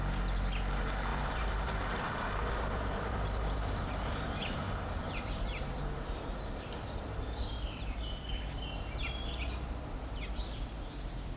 Sound effects > Vehicles
250427-15h36 Gergueil - Car in village
Subject : A car passing though the narrow streets of a village. Date YMD : 2025 04 27 15h36 Location : Gergueil France. Hardware : Zoom H5 stock XY capsule. Weather : Processing : Trimmed and Normalized in Audacity.
2025, car, H5, XY, Gergueil, 04, motor, Zoom, April, engine, Vehicle, Spring